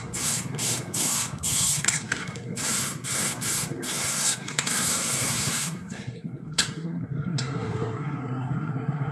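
Aerosol spray-paint can hissing in a series of short bursts as paint is sprayed onto a motorcycle wheel rim, stopping about five and a half seconds in. A steady low hum runs underneath.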